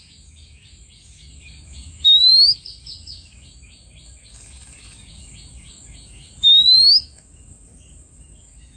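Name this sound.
magpie-robin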